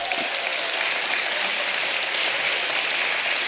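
Conference audience applauding steadily after a line of a speech.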